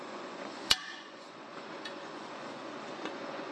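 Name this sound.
metal clank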